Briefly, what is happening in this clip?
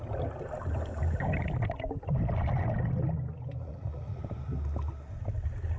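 Scuba diver breathing through a regulator underwater.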